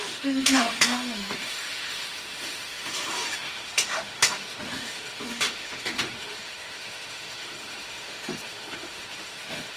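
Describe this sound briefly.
Pork curry bubbling and sizzling in a metal kadai as its liquid boils down.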